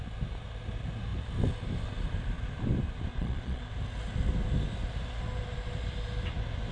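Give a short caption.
Diesel engines of Caterpillar hydraulic excavators running as one digs dirt and swings to load it into a dump truck: a steady low rumble.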